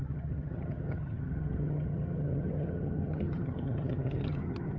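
Motor scooter's small engine running under way on a dirt track, a low rumble that settles into an even drone about two seconds in. Scattered light ticks come near the end.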